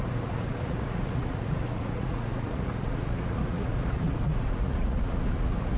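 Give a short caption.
Steel-wheeled rail carriage of a canal inclined-plane boat lift rolling along its track with a tour boat aboard.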